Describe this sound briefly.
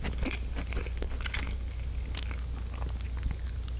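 Close-up biting and chewing of a crisp chocolate wafer-cookie sandwich (Roppongi Palette): a continuous run of small crunches and crackles, with a few louder bites. A steady low hum runs underneath.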